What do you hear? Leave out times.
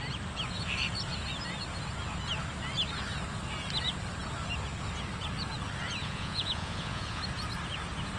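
A mixed flock of flamingos and black-winged stilts calling all at once: a constant chatter of many short, high calls overlapping.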